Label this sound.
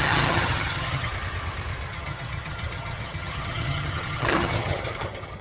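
utility vehicle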